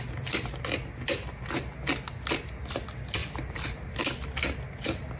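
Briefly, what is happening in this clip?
Hand-twisted glass pepper mill grinding black peppercorns.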